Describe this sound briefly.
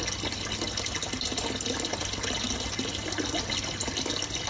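Steady running, trickling water from a fish tank's water circulation, over a low steady hum.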